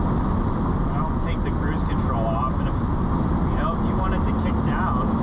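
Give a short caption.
Steady cabin noise of a 1988 Mercedes-Benz 560SL cruising: tyre, road and wind noise over the low rumble of its V8.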